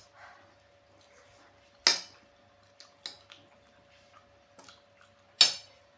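Metal fork and spoon clinking and scraping on a ceramic plate while gathering noodles, with two sharp loud clinks, about one and a half seconds in and near the end, and lighter taps between.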